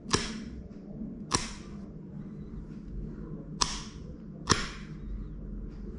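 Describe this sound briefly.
Plier-style dog nail clippers cutting through a dog's nails.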